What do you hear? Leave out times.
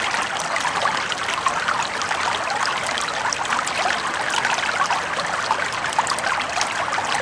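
Shallow stream running over stones: a steady, bubbling trickle and babble of water.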